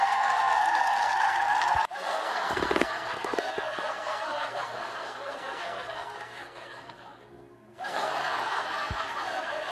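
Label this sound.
laughter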